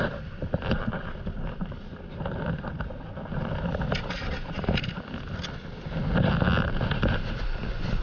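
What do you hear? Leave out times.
Wind buffeting the camera's microphone in uneven gusts, a deep rumbling rush, with small waves washing onto the sand underneath.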